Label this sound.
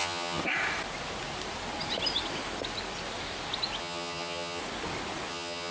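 dog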